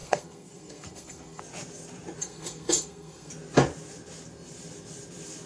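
Close handling noise: rubbing and scraping with a few sharp knocks, the loudest about three and a half seconds in, as an arm reaches over a glass baking dish right beside the phone.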